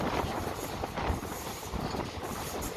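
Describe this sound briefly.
Running noise of an ICF passenger coach on the move: steel wheels rumbling on the rails with irregular clicks and clatter from the track and coach.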